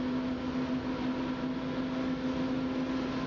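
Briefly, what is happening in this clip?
Jet airliner engines running at an airport.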